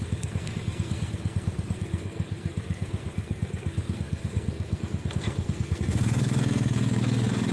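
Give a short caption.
Motorcycle engine idling steadily with a fast, even pulse.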